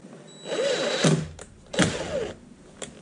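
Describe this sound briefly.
Cordless DeWalt impact driver run in about seven short bursts, its motor whining as it speeds up and slows down, driving the screws into a Duramax fuel filter head.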